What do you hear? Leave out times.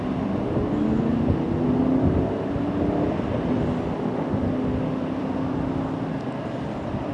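Water rushing steadily from a fire hydrant sheared off by a car, still running at full flow before the valve is shut.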